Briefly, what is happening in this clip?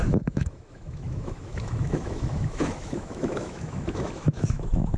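River current rushing around a stand-up paddle board, with wind rumbling on the action camera's microphone and a few sharp knocks and splashes of the paddle.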